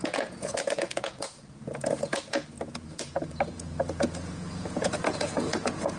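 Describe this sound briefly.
Thin clear plastic of a cut-open 2-litre soda bottle crackling and crinkling in quick, irregular sharp clicks as hands squeeze, flex and fit the pieces together, over a steady machine hum.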